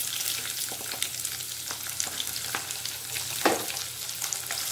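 Chopped onions and potato pieces frying in hot oil in a kadai: a steady sizzle with many small scattered crackles, and one sharper click about three and a half seconds in.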